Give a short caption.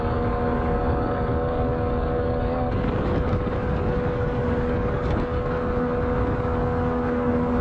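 Inflatable jetboat's engine running steadily under way.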